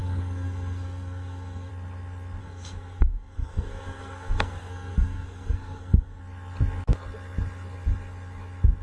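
Steady low electrical hum, with irregular short low thumps and clicks starting about three seconds in, roughly one or two a second.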